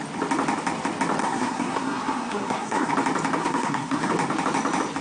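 Chilled wort running from a hose into a glass carboy full of Star San sanitizer foam, gurgling and sputtering in a fast, even patter of about ten pulses a second. The splashing aerates the wort for the yeast.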